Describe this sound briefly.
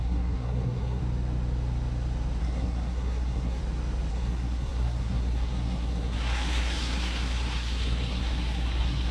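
Vehicle engine running steadily under way with a deep drone.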